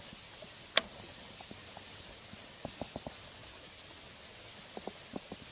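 Hands handling a baitcasting fishing reel and line: scattered small clicks and knocks in little clusters, with one sharp click about a second in, over a steady hiss.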